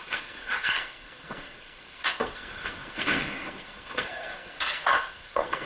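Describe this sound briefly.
A knife scraping and tapping on a plastic cutting board while fat and silver skin are trimmed off a beef bottom round, with soft slaps of wet meat trimmings being handled. It comes as an irregular string of short, quiet knocks and scrapes.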